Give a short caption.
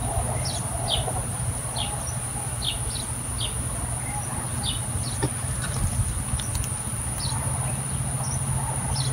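Outdoor wetland ambience: many short, high bird chirps and a steady high-pitched insect drone over a low hum.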